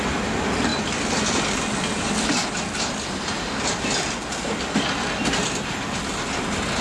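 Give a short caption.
Very long freight train's wagons rolling past, a steady rattle with repeated wheel clicks over rail joints.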